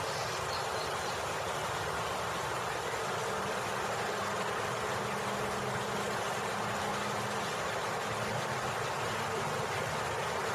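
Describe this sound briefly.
A small waterfall splashing steadily over a boulder, over a bed of road traffic.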